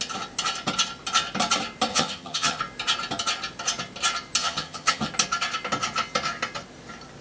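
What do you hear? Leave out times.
Small steel nuts being spun by hand down threaded studs to fasten a welded burner mount plate onto a sheet-steel forge body.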